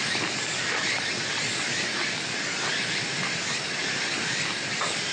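Hot pot simmering over a campfire: a steady sizzling hiss with a few faint crackles.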